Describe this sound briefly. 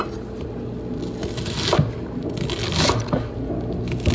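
Chef's knife chopping an onion on a wooden cutting board.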